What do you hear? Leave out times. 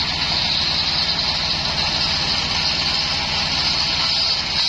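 Homemade circular sawbench driven by a stationary engine, running steadily while coconut-palm wood is ripped on the blade, a constant engine drone under a high cutting hiss.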